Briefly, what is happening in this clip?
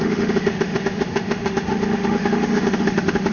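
1974 Suzuki TS250's single-cylinder two-stroke engine running.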